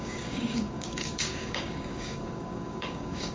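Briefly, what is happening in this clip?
Kitchen knife chopping hard-boiled eggs on a wooden cutting board: irregular light taps and clicks of the blade striking the board.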